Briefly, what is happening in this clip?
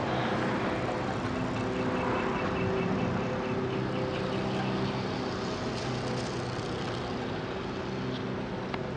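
Truck engine idling, a steady low hum.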